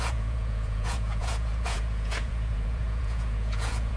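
Short scraping strokes of a hand tool working soil, roughly two a second with a pause about halfway, over a steady low rumble.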